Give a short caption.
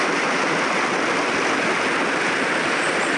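Shallow river water rushing and splashing over rocks: a loud, steady rush.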